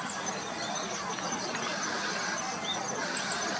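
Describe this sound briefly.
Meadow bunting singing.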